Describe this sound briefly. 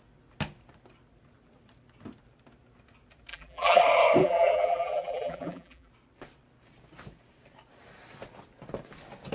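Hard plastic clicks and taps at irregular intervals as a Voltron Legendary Black Lion action figure is handled and posed, its parts knocking and joints clicking.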